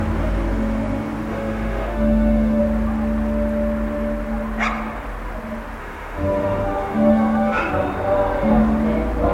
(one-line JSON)
{"title": "Dywity, Polska - Shrovetide in village cultural center", "date": "2013-02-09 18:51:00", "latitude": "53.83", "longitude": "20.47", "altitude": "121", "timezone": "Europe/Warsaw"}